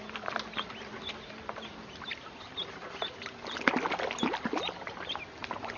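Ducklings peeping in short high cheeps while paddling and splashing in a shallow plastic tub of water, with a burst of louder splashing a little after halfway. A faint steady low hum runs underneath.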